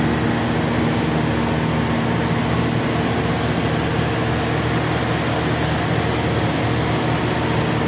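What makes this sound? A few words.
diesel generator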